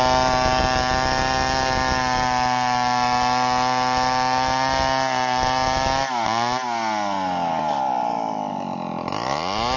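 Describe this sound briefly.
Two-stroke chainsaw ripping lengthwise along a log in a freehand milling cut, running at a steady high pitch.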